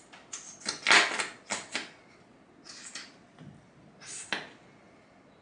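Plastic squeeze bottle of Olaplex leave-in hair cream squeezed hard into a palm: a series of about six short squirting bursts of air and cream, the loudest about half a second in. The cream has gone stiff inside a still-full bottle and is being forced out through the nozzle.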